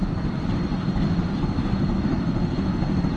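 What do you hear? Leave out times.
Geared steam locomotive hauling a passenger train of open cars past at low speed.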